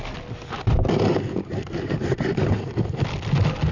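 Cardboard shipping box being handled and its flaps pulled open: scraping and rustling of cardboard with small knocks, heavier from about a second in.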